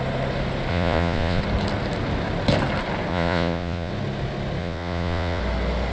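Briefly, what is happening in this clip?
Van engine running as the van drives off slowly.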